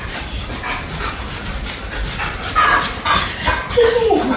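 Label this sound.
dog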